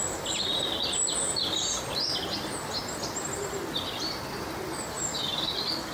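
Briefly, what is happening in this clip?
Garden birds chirping and singing in short high-pitched phrases, one after another, over steady outdoor background noise.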